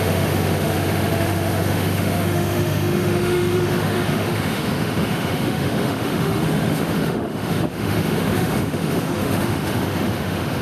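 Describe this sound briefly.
Engine and road noise from a moving vehicle.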